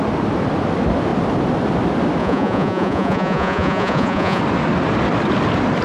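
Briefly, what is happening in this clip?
River water rushing over riffles and small rapids, a steady hiss.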